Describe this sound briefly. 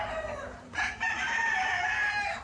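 Gamefowl roosters crowing: three long crows one after another.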